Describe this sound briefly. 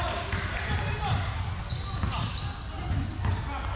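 Basketball dribbling and players' and spectators' voices echoing in a large gym.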